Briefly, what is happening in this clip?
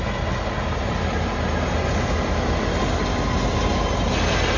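Taiwan Railway diesel locomotive R132 running light past at close range.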